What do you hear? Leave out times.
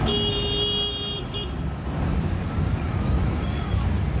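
Road traffic in heavy rain: vehicles on a waterlogged road under a steady downpour.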